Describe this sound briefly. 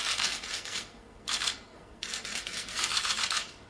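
Press photographers' camera shutters firing in rapid bursts of quick clicks.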